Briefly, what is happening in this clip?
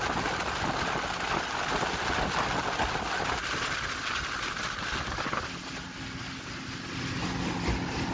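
Speedboat engine running steadily under way, with water rushing and spraying past the hull. The engine note shifts a couple of times.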